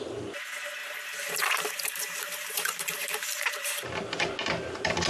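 Light, irregular clicks and taps of metal motorcycle fork parts being handled in gloved hands, growing more frequent toward the end.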